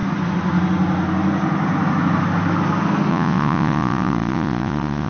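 Steady, low engine-like hum that grows louder about half a second in and eases off near the end.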